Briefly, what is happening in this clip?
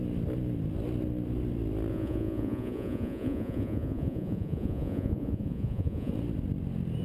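Dirt bike engine heard onboard, revving hard up and down through the gears over a rough motocross track.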